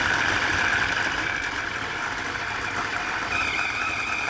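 Electric stainless-steel food chopper running, its blades mincing raw fish fillets into paste, with a steady motor whine. A higher whine joins about three seconds in.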